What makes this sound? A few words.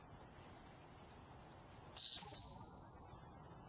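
whistle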